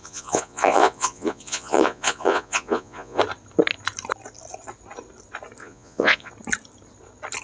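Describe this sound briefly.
Close-up chewing and crunching of crispy battered fried chicken (ayam geprek) and rice eaten by hand: a stream of irregular sharp crunches and mouth clicks.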